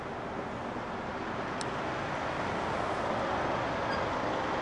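Road traffic noise from approaching vehicles: a steady rumble of engines and tyres that grows slowly louder as they near. There is one brief sharp tick about two seconds in.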